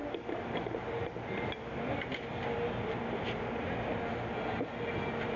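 Steady workshop din with scattered metallic clicks and knocks, the sharpest knock about four and a half seconds in.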